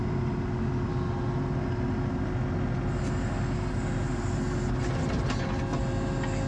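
ASV RT-40 compact track loader's diesel engine running steadily while the machine moves, heard from inside the operator's cab. A few light rattles come about four and a half to five and a half seconds in.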